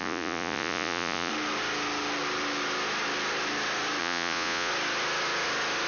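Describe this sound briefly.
Roots-supercharged 572 cubic-inch big-block Chevy V8 making a dyno pull under load.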